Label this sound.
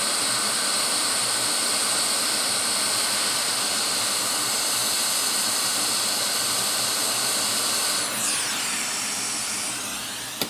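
hot air station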